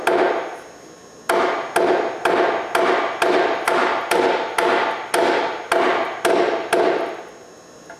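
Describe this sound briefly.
Hammer blows on the sheet-metal rocker panel of a Chevy Silverado crew cab, struck from underneath.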